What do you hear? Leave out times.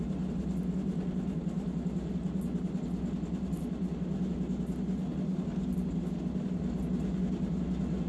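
Diesel locomotive running along the track, heard from inside the cab: a loud, steady low drone with no change in pitch, and a few faint clicks scattered through it.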